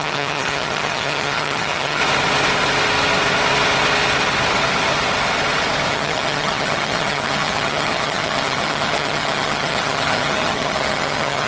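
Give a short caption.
Scania 93M truck's diesel engine running steadily at idle while the hydraulic hoist lowers the tipped body.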